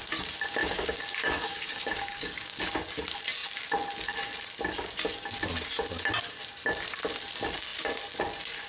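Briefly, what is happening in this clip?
Chopped shallots and dried red chilies sizzling in hot oil in a stainless steel pan while being stirred. A utensil scrapes and clicks against the metal throughout.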